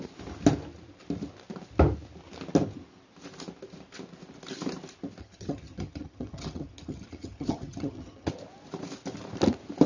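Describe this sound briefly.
Kittens scrambling in and on a wicker basket: irregular light scratching, clicking and creaking of claws on the wicker and paws on the tile floor, with a few louder knocks as the basket is shoved and tipped over.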